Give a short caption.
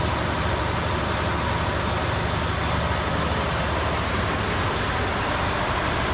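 The air-cooled KHD Deutz V8 diesel of a MAN KAT1 military truck, running steadily.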